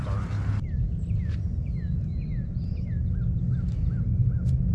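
A songbird calling a quick run of short down-slurred notes, starting about a second in and dropping to a lower pitch partway through, over a steady low rumble.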